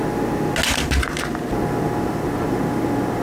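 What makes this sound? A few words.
plastic packaging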